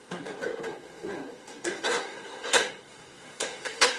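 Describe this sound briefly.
Handling sounds from a small metal-and-glass lantern and other altar objects: a run of clicks, clinks and knocks as its door and fittings are worked and things are set down on the table.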